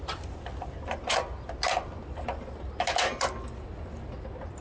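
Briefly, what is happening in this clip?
Scattered clicks and light knocks of engine parts being handled and worked loose at a small four-stroke engine's carburettor and air filter mount.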